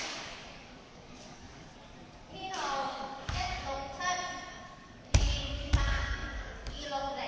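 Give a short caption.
Foot stamps on a wooden sports-hall floor during a Chen-style tai chi form.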